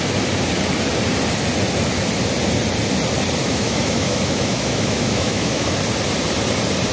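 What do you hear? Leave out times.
Waterfall cascade heard from close by: water pouring over a broad rock ledge and churning in the pool below, a loud, steady rush.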